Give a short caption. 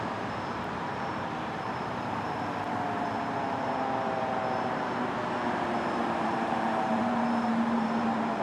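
Steady road traffic noise.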